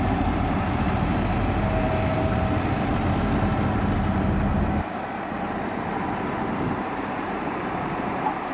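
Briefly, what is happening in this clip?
Diesel engine of a Dresser motor grader running steadily under load.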